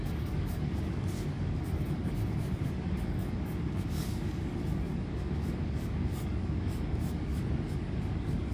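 Pencil scratching on sketchbook paper in short strokes, one firmer stroke about four seconds in, over a steady low background rumble.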